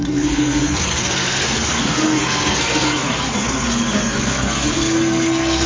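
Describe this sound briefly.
Steady whir of a small electric appliance motor with rushing air, holding an even level throughout, with faint wavering tones underneath.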